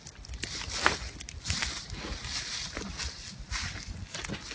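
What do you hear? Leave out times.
Footsteps crunching irregularly through dry pine-needle litter, with the light crackle of low flames burning in the needles.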